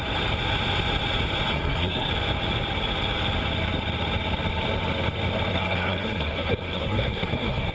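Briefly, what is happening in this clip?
Yamaha XT1200Z Super Ténéré's parallel-twin engine running steadily on the move, its pitch drifting gently up and down, under heavy wind rush on the camera microphone.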